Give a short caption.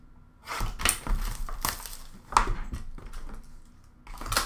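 Plastic wrapping on a box of hockey trading cards crinkling and tearing as it is ripped open by hand, after a few light knocks of cardboard boxes being set down.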